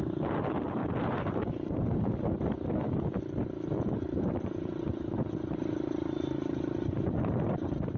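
Motorcycle engine running at a steady pitch while riding.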